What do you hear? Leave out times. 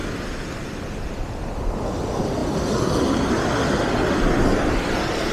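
Black Sea surf breaking and washing up a pebble beach, the rush of water swelling and easing as waves come in and draw back.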